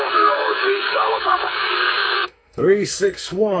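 A distant skip station's voice received in lower sideband through a Uniden Bearcat 980SSB CB radio's speaker: thin and narrow, with steady static hiss under it. It cuts off abruptly about two and a half seconds in as the set is keyed to transmit, and a man then speaks close to the microphone.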